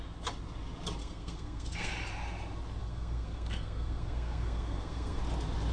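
Steady low hum under a few light clicks and knocks and a short rustle about two seconds in, from the wooden pantry cabinet door and its wire racks being handled in the motorhome.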